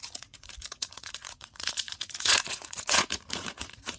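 Foil Digimon Card Game booster pack wrapper crinkling as it is handled and torn open, loudest about two and a half and three seconds in.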